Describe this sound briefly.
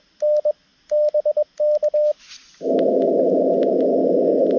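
Xiegu G90 transceiver's CW sidetone.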